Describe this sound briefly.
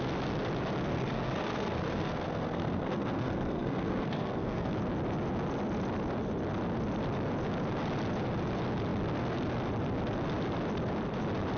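Wind buffeting a bicycle-mounted camera's microphone at speed: a loud, steady rushing roar.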